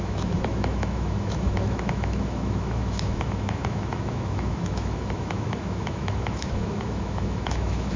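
Irregular light clicks and taps of a stylus tip on a tablet's glass screen during handwriting, over a steady low hum.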